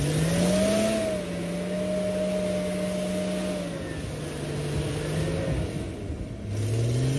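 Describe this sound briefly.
Toyota 4x4's engine revving hard through deep mud: held at high revs, with the pitch climbing sharply in about five surges and easing off between them. A broad rushing noise runs under the engine, from the spinning tyres and flung mud.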